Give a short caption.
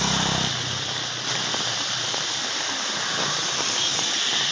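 Steady hiss of heavy monsoon rain falling on a waterlogged road, with vehicles swishing past on the wet tarmac.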